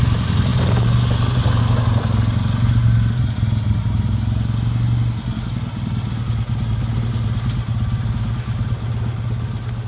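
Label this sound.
motorcycle engine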